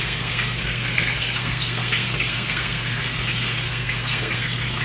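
Steady kitchen background noise: an even hiss with faint scattered crackles over a low steady hum.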